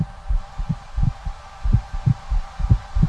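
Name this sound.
background music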